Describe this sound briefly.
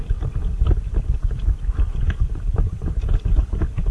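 Wind buffeting the microphone of a camera on a paddled inflatable kayak: a loud, gusty low rumble, with the splash of double-bladed paddle strokes in the water.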